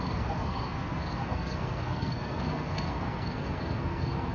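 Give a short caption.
Street ambience.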